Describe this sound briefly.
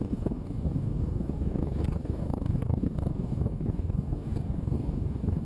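Steady low rumble of wind buffeting the microphone while a small battery-powered fire-truck replica rolls along a paved road, with a few light rattles.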